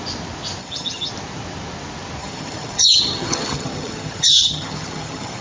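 ʻIʻiwi (Hawaiian honeycreeper) calling: a few faint short high notes, then two loud short calls about a second and a half apart.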